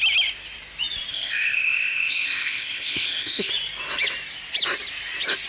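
Birds chirping outdoors: a quick warbling trill at the start, a softer twittering trill after it, and several short, sharp calls in the second half.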